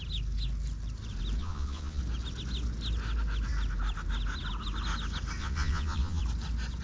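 Muscovy ducklings peeping, a run of short high peeps several a second, over a steady low rumble.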